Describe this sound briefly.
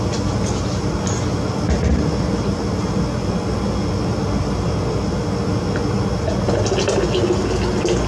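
Vegetable juice poured from a plastic juicer pitcher into a large jug.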